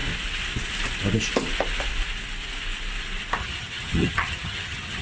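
Steady hiss of rain, with a few light clicks and rattles of crocodile-clip test leads being handled on a desk and a few short low sounds.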